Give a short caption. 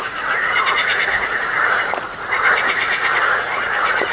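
Spring wetland frog chorus: many frogs calling over one another in a continuous din, with fast pulsed trills above it.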